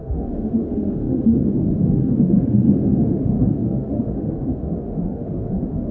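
Muffled underwater ambience: a steady low rumble with a gurgling texture and no clear highs, swelling in at the start.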